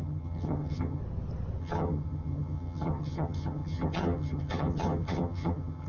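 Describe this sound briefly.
Foam paintbrush dabbing and stroking chalk paint onto a clear vase, with the vase handled on the counter: irregular soft taps, knocks and rubs.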